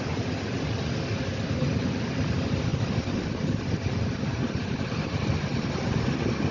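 Steady rumble of a moving passenger train heard from inside the carriage: wheels running along the rails.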